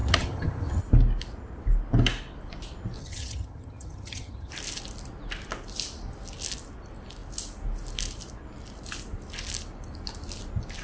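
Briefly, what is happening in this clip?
Hands kneading butter into a soft yeast dough on a countertop, at the stage where the dough is oily and sticky. Irregular soft thumps as the dough is pressed and pushed down.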